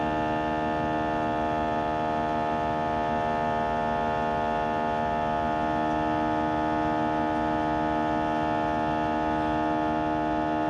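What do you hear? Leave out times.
Airbus A320 engines heard inside the passenger cabin during the climb after takeoff.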